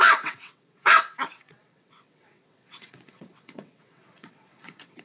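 A Papillon barks twice, short and sharp, about a second apart. Faint light clicks and taps follow from about halfway through.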